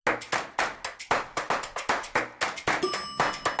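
A fast run of sharp percussive hits, about five a second, each dying away quickly. About three seconds in, a bright bell-like ding rings over them.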